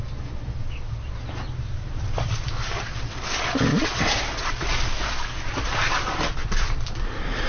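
Rustling and footsteps of someone walking through close-grown greenhouse plants, with a short animal call about four seconds in.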